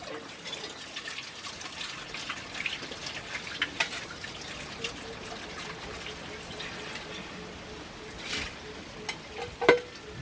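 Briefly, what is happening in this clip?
Tap water running into a metal kitchen sink while eggs and dishes are rinsed, with scattered clinks and knocks.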